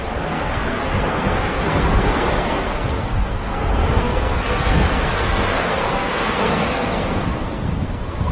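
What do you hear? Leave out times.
Small waves breaking and washing up a sandy beach.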